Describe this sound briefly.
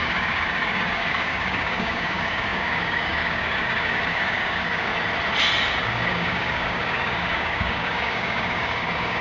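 Model diesel locomotives running a freight train on a model railroad: a steady whirring of motors and wheels on the track with a constant whine.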